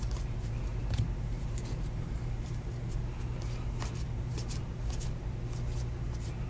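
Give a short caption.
Stack of baseball trading cards being flipped through by hand, the cards sliding off one another with scattered light flicks and clicks, over a steady low hum.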